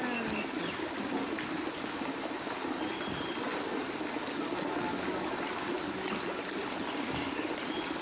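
Steady trickling and splashing of water in a crowded turtle pond. A brief pitched vocal sound comes right at the start.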